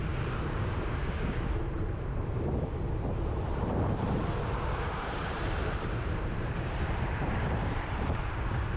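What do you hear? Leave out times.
Wind rushing over a bicycle-mounted GoPro Hero 10's microphone while riding, a steady low rumble with tyre and road noise underneath, swelling louder a few times.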